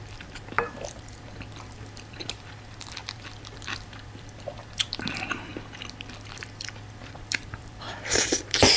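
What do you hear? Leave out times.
Close-miked chewing of curry rice and kimchi: wet mouth clicks and crunching run throughout.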